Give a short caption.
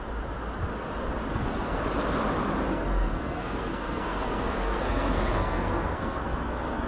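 City road traffic: cars passing close by.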